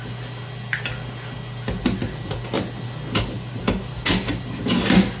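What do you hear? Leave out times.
Scattered light metallic clicks and taps as a steel axle is worked through the aluminium rear suspension linkage of an electric scooter, against its bushings and thrust washers.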